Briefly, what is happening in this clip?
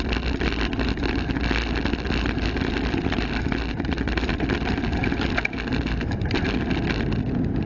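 Kona hardtail mountain bike ridden fast down dirt singletrack: steady wind rush on the helmet-camera microphone over the tyres rumbling on the trail.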